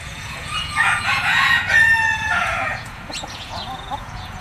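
A white Brahma rooster crowing once, starting about a second in and lasting about two seconds, its pitch dropping a little toward the end.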